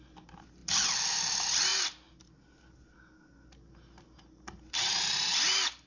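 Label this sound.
power driver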